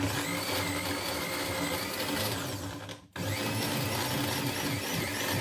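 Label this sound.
blender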